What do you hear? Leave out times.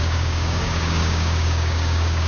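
Sportfishing boat's engine running steadily under way, a constant low drone with wind and water rush over it.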